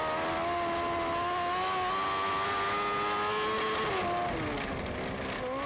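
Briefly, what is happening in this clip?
Dwarf race car's engine heard from on board under racing load, climbing in pitch as it accelerates and dropping sharply as the driver lifts, several times over.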